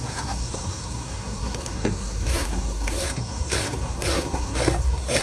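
Socket wrench ratcheting in short strokes as it tightens a pressure-washer nozzle into a surface cleaner's spray bar. The rasping clicks come about three a second, from about halfway through.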